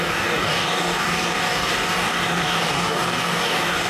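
Police cruiser idling: a steady engine hum with a constant hiss, the hiss growing stronger about half a second in.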